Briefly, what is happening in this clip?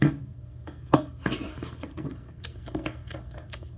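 Plastic toy animal figurines tapped and set down on a hard surface by hand: a string of light, irregular clicks and clacks.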